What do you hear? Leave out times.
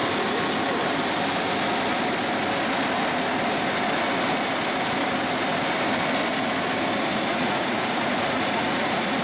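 Helicopter cabin noise in level flight: engine and rotor heard from inside the cabin as a steady, even noise with a few faint steady tones in it.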